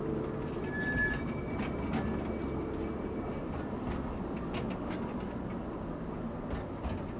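Open passenger cars of a narrow-gauge forest railway rolling past on the track, wheels clicking over the rails, with a brief high wheel squeal about a second in. The sound slowly fades as the train moves away.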